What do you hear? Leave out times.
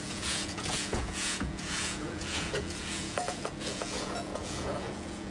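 A paper towel or cloth wiping a plastic cutting board in repeated brushing strokes.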